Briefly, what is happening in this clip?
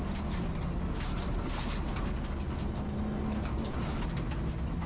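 Supercharged R53 Mini Cooper S engine, heard from inside the stripped cabin, running at changing revs over a loose dirt course, with grit and stones crackling against the body.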